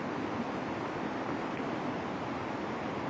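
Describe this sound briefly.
Fast white-water river rushing over a stony bed: a steady, unbroken rushing of water.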